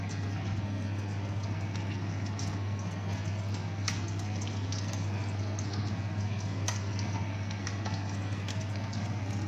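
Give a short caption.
Eggplant omelette (egg and eggplant mixture) frying in oil in a pan on a gas burner.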